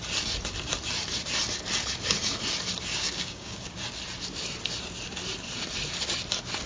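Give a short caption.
Gloved fingers rubbing shoe grease into a leather knife sheath: faint, irregular scuffing of glove on leather.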